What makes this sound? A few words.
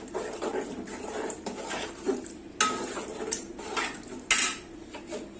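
spatula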